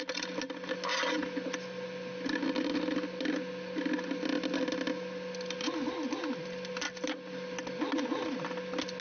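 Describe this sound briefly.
Scattered light clicks, taps and clinks of metal rails and plastic parts being handled as a hot-swap drive bay rack is put back together, over a faint steady hum.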